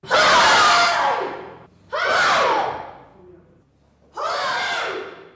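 Karate class shouting kiai together three times, about two seconds apart, the first shout the loudest, each one trailing off.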